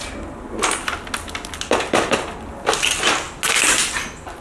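Footsteps crunching over broken glass and debris, an irregular crunch about once a second.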